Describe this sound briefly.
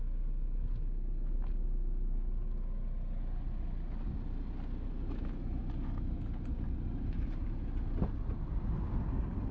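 Audi A6's 2.0 TDI four-cylinder diesel engine idling steadily, with a few light knocks scattered through it.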